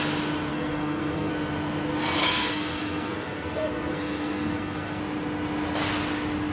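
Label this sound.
machine engine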